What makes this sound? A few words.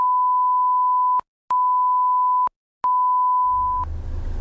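censor bleep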